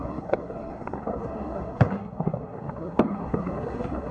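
Fireworks going off: sharp bangs about half a second in, at about two seconds and just after three seconds, the last two the loudest, followed by a run of smaller crackles near the end.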